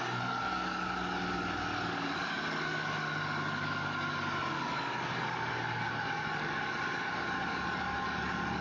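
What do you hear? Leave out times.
Dodge Cummins turbo-diesel pickup running steadily on a chassis dyno, its engine speed drifting gently rather than being pulled hard. A whine slides slowly down and up in pitch over it.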